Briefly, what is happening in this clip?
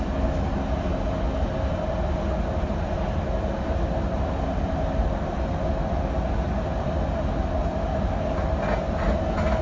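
Doha Metro train running at speed, heard from inside the front car: a steady rumble of wheels on rail with a steady hum.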